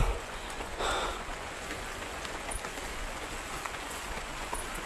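Steady rain pattering on forest leaves, with a low thump right at the start and a brief rustle of foliage about a second in.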